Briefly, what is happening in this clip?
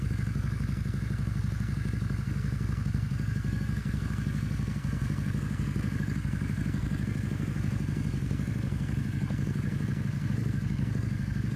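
Harley-Davidson V-Rod's liquid-cooled V-twin idling steadily.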